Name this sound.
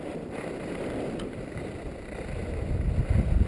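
skiing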